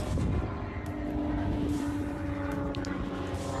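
Airplane flying overhead: a steady drone with a low hum running through it.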